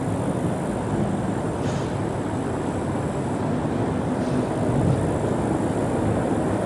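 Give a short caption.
Steady rumble of road traffic crossing the concrete bridge overhead.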